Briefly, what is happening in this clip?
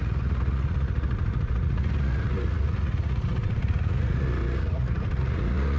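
Husqvarna Svartpilen 401's single-cylinder engine running under throttle while the motorcycle is ridden on dirt, with a heavy constant low rumble. The revs rise and fall a few times.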